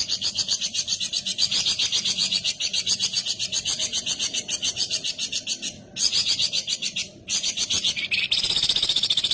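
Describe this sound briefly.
Olive-winged bulbul (kapas tembak) singing.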